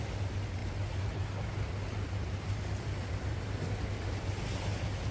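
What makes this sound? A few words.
sea waves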